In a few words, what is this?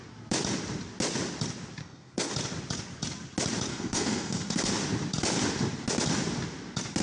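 fireworks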